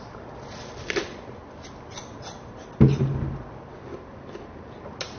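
Crisp crunching of a raw apple being bitten into and chewed, heard as a run of short, sharp crunches. A louder knock comes about two and a half seconds in.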